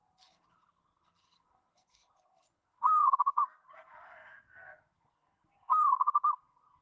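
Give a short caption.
Zebra dove (perkutut) cooing.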